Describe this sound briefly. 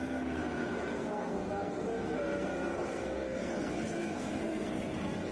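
Several 500 cc kart cross buggies racing, their motorcycle engines revving up and down and overlapping one another.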